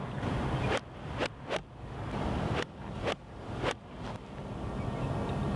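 Wind rushing over the microphone, with several sharp knocks in the first four seconds.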